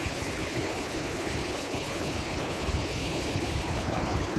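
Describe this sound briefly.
Fast glacier-fed mountain stream rushing over rocks, a steady, even rush of whitewater.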